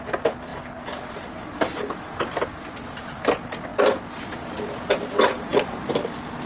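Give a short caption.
Irregular metal clinks and knocks as a steel bolt and bracket are worked into position inside a Pontiac Fiero's rear frame rail. There are about a dozen short knocks.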